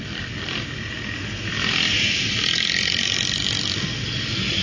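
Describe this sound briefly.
Steady wind and road rumble on the microphone of a camera riding on a moving bicycle.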